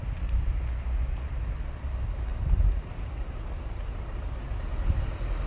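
Wind buffeting the camera's microphone: a low, gusting rumble that swells briefly about two and a half seconds in.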